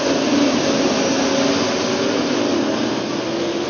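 Late model stock car engines running at racing speed as a pack of cars goes by, a loud steady drone whose pitch shifts a little.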